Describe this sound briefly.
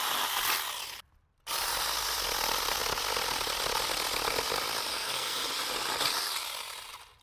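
UUPLife cordless 21-volt mini chainsaw's electric motor and chain.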